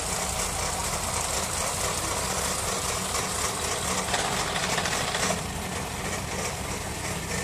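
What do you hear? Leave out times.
A heavy engine running steadily under load.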